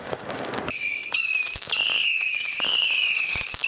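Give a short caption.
Fireworks.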